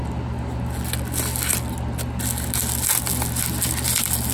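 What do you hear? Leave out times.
Paper wrapping rustling, crinkling and tearing as an item is unwrapped by hand.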